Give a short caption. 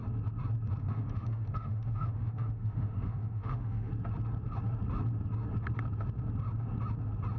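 Steady wind rush and road rumble on the microphone of a bike-mounted action camera, riding at speed in a bunch of road cyclists.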